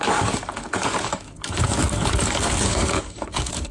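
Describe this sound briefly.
Ice cubes clinking as they are dropped one at a time into a drinking cup. After a brief silent gap comes the rustle of a snack pouch and crunchy dalgona coffee candy pieces being dropped onto the drink.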